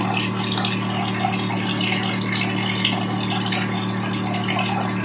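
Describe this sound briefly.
AMRO C-5 Plus reverse-osmosis unit's booster pump running with a steady low hum, water trickling through the system.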